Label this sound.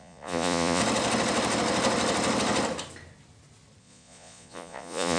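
sewing machine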